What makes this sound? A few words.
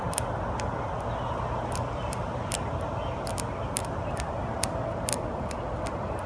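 dragonfly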